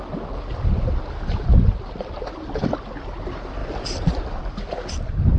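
Sea water lapping against shoreline rocks, with wind buffeting the microphone in low gusts, the strongest about two seconds in. Two brief high hisses come about four and five seconds in.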